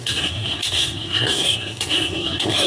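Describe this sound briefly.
A metal spoon stirring dry red-skinned beans in a steel wok over a wood fire, the beans rattling and the spoon scraping the pan in quick irregular clicks.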